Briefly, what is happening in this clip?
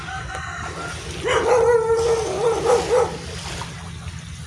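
A dog whining in a long wavering call.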